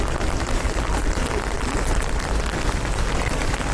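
Steady rain falling, heard as an even hiss dotted with many small drop ticks, over a low rumble.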